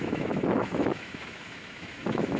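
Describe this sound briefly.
Wind buffeting the microphone of a phone held out from a moving vehicle, over the rumble of the ride.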